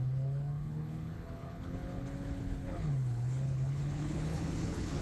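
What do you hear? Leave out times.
A 2015 Subaru WRX's turbocharged flat-four accelerating hard, heard from inside the cabin.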